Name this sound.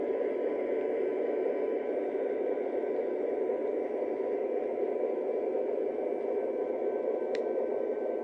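model train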